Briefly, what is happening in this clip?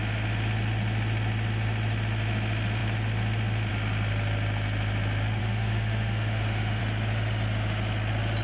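Four-cylinder diesel engine of a 2001 Komatsu PC75 mini excavator idling steadily.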